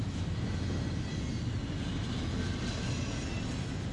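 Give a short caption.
CSX intermodal freight train's double-stack well cars rolling past close by: a steady, loud rumble of steel wheels on the rails.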